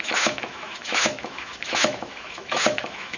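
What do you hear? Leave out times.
Homemade vacuum pump worked in a steady rhythm, each stroke giving a short, high, squeaky hiss of air through its one-way aquarium check valves.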